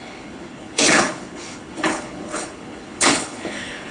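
Kitchen clatter: a handful of sharp knocks and clunks of utensils and a mixing bowl on the bench while pancake batter is made, the loudest about a second in.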